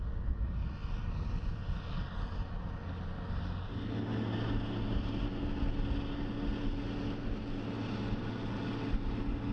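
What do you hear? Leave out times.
Heavy diesel engine of a CAT Challenger tractor pulling scraper pans, running steadily.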